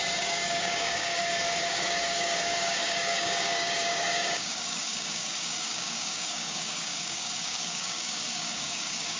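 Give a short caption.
Steam locomotive hissing steadily as it vents steam.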